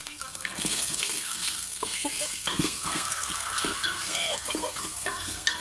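Meat and sliced hotdogs sizzling in hot oil in a stainless steel pot, with a wooden spoon stirring and scraping through them and a few knocks against the pot.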